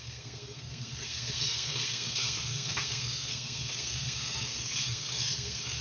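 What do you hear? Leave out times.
Chicken breasts sizzling on a countertop grill, with a few light clicks of metal tongs as the pieces are turned over.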